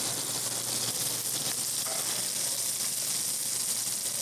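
Mirin-glazed king salmon fillets sizzling skin side down in hot oil in a frying pan, a steady hiss that grows a little louder about half a second in.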